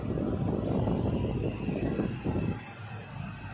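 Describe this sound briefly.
Massey Ferguson 8732S Dyna VT tractor running as it drives over a field, heard from inside the cab.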